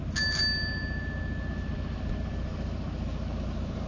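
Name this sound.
bell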